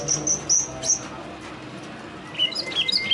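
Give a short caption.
Long-tailed shrike singing.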